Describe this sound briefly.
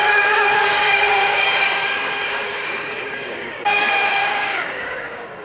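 Radio-controlled racing boat's motor running at high speed, a high-pitched whine that shifts up and down in pitch as the boat runs across the water.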